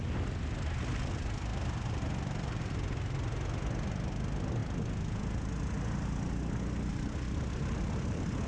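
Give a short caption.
Honda four-stroke rental kart engine running hard under racing load, heard from the driver's seat, with wind and road noise rushing over the microphone; the sound stays loud and steady throughout.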